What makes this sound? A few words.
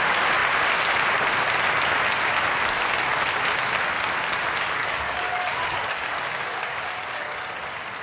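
applause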